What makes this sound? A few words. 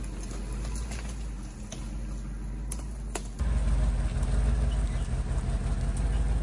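truck engine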